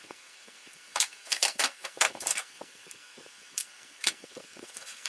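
Sharp clicks and clatter of a small steel camping hatchet and a pencil being laid down on a workbench: a quick run of taps about a second in, then two single knocks near the end.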